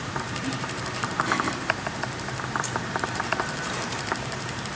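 Ragdoll cat licking another cat's fur at close range: a run of small, irregular wet clicking licks, several a second, starting about a second in.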